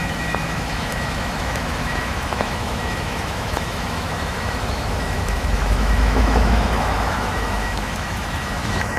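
Steady rain falling, a fine even hiss with scattered drop ticks. A low rumble swells briefly about five and a half to six and a half seconds in.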